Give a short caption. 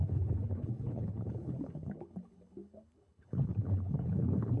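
Scuba diver breathing through a regulator underwater: a short hissing inhale.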